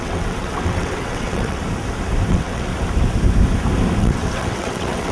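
Low, uneven rumble of wind buffeting the microphone, swelling and easing irregularly.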